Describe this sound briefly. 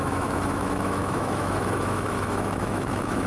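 Motorcycle engine running, with steady wind rush, heard from on board the bike.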